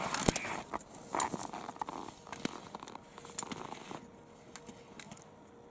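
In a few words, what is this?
skis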